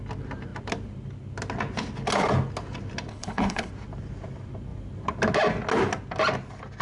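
Plastic side cover of a Samsung ML-2525 laser printer being pried off by hand: sharp clicks and knocks in several clusters as its plastic clips come free.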